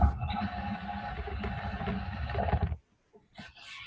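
Rubbing and rumbling handling noise from the recording phone being picked up and moved, stopping abruptly about three seconds in.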